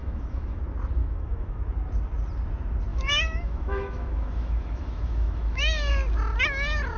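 White stray cat meowing: two short calls about three seconds in, then three more in quick succession near the end, each wavering in pitch, over a low steady rumble.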